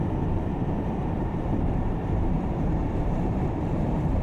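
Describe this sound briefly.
Steady low road and engine rumble heard from inside a vehicle moving at highway speed.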